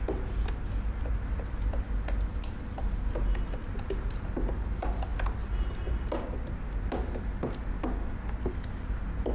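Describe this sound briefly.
Metal spoon stirring thick ginger dressing in a clear plastic food pan, with scattered clicks and knocks as it taps the container, over a steady low hum.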